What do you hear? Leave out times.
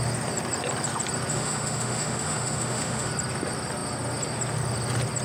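Insects chirping in rapid high trills over the low, steady rumble of a distant diesel locomotive approaching with its train.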